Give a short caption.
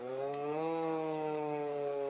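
Hand-cranked WWII-era air-raid siren wailing.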